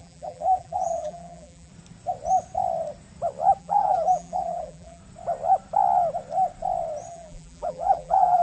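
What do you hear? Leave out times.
Spotted dove cooing over and over, one phrase after another with short pauses between them.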